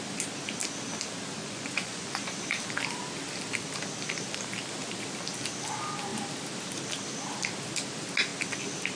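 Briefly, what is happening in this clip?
Cat eating tuna soup-style wet cat food: faint, irregular wet clicks and smacks of chewing.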